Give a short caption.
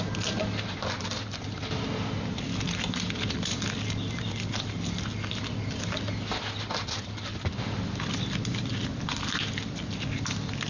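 Clear slime being stretched and pressed by hands: faint, scattered sticky crackles and small pops, over a steady low hum.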